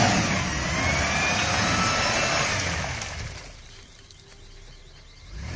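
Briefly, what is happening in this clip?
Engine of a red 4x4 SUV revving hard as it ploughs through deep mud, with rising whines as the revs climb.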